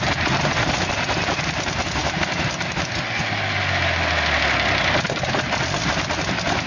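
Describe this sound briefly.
Rolls-Royce Griffon 37-litre, 60-degree V12 liquid-cooled aero engine running with its propeller turning. Its speed rises and falls several times.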